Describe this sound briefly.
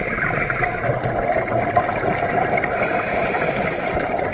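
Scuba diver's regulator breathing underwater.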